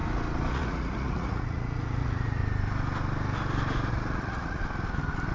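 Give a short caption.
Royal Enfield Himalayan 450's single-cylinder engine running on a rough trail, its pitch rising and falling as the throttle opens and closes.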